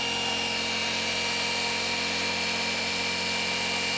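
Red Skil corded jigsaw running steadily as its blade cuts into a sheet of HDPE plastic, a constant motor hum with a steady high whine.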